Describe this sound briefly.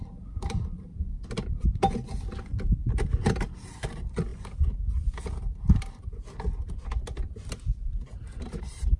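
Rustling handling noise with many scattered clicks and light metallic clinks.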